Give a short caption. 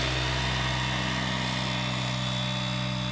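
Radio-controlled T-Rex 800 helicopter carrying a spray tank, its main and tail rotors whining steadily in flight.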